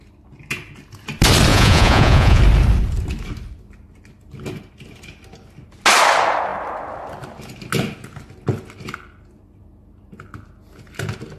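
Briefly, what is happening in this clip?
Small plastic toy train pieces clicking and knocking as they are handled and coupled together on a table.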